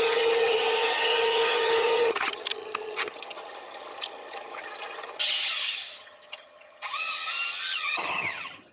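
Corded handheld electric power tool working wood: its motor runs with a steady whine, drops off sharply about two seconds in and fades out, then two loud bursts of about a second each, around five and seven seconds in, as it cuts into the board.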